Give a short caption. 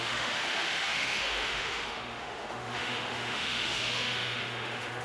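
Chamberlain LiftMaster Professional 1/2-horsepower garage door opener running as it lifts a sectional garage door up its tracks.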